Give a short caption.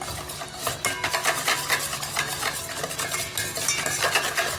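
Wire whisk beating flour into a runny egg batter in a stainless steel bowl: fast, steady clicking and scraping of the wires against the metal.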